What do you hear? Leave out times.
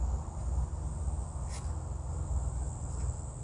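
Steady high-pitched drone of insects over a low rumble, with a few faint scrapes as a knife splits open a homemade mosquito coil.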